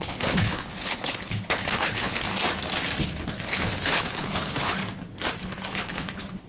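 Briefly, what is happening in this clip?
Clear plastic zip-top bag crinkling and rustling as a ball of croissant dough is worked into it and pressed flat by hand.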